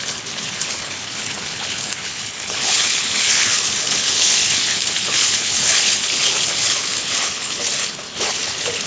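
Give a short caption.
Freshly washed, drained rice sizzling steadily in hot ghee and oil in a nonstick pan, stirred and turned with a wooden spatula: the rice is being fried before the water goes in.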